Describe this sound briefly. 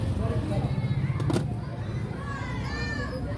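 Crowd of schoolchildren talking and shouting at play, with high voices overlapping throughout. A few sharp knocks stand out over them, and a steady low hum runs underneath.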